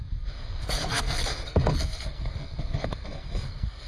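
Wind buffeting the microphone, a loud low rumble, with a few knocks of the camera being handled.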